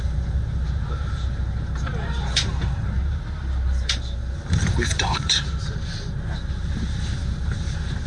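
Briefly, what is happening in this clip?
A tour boat's engine running with a steady low rumble, with voices faintly in the background and a few light knocks.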